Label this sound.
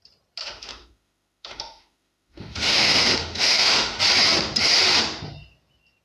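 knitting machine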